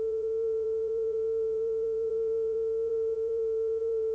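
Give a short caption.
Steady line-up test tone that plays with colour bars at the head of a videotape: a single pure mid-pitched tone held at constant level.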